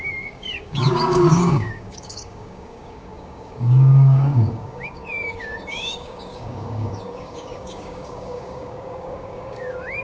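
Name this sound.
tiger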